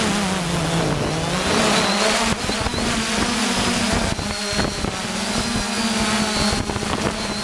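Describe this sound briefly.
3DR Iris+ quadcopter's electric motors and propellers buzzing close up as the drone descends, with wind noise on the microphone.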